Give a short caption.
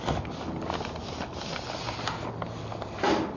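Hands-on work on a tarp-covered dog pen.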